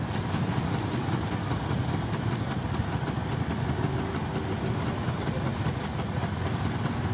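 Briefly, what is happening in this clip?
A motorcycle engine idling close by, with other waiting vehicles idling behind it.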